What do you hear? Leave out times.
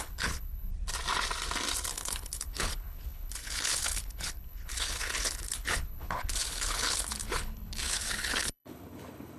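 Hand pressing and squeezing foamy, bubble-filled slime: dense crackling and fizzing in repeated bursts.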